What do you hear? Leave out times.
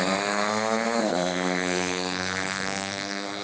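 Small racing motorcycles, a Yamaha Jupiter four-stroke against a two-stroke, revving hard and accelerating, the engine pitch climbing and falling again and again through the gears.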